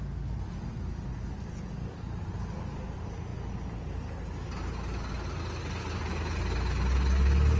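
Diesel engine of a light tipper truck running at low speed close by. It gets steadily louder as the truck comes past, and its pitch rises near the end as it pulls away.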